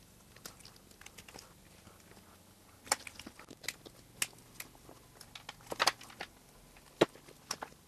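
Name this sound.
hand tools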